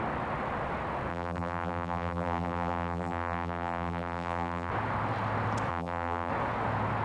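Steady outdoor background noise: an even hiss with a constant low hum beneath it, and a few faint light clicks.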